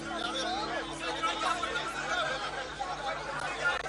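Crowd chatter: many people talking at once with no single clear voice, over a low steady hum that fades about halfway through.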